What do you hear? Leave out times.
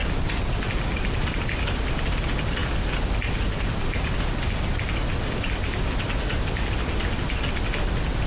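Fast typing on a Logitech G413 mechanical keyboard with Romer-G switches: a rapid, uneven run of key clicks over a steady hiss.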